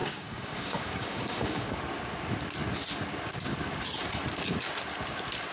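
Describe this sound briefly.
Plastic monitor stand pieces handled and fitted together: scattered clicks and knocks.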